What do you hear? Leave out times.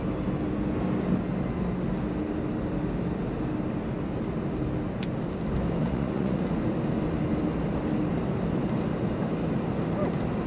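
Airbus A321 jet engines running at low thrust while the airliner taxis, heard inside the passenger cabin as a steady hum with low droning tones that fade in and out.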